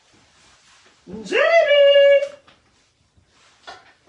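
A voice calls a name in one long, drawn-out call. It rises at first and is then held on one pitch for about a second.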